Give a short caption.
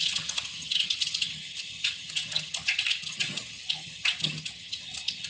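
Dried red chillies and whole spices (mustard seeds, fenugreek, cumin) sizzling in hot oil in an aluminium pot, a steady hiss with many small sharp crackles scattered through it: the tempering stage of the curry.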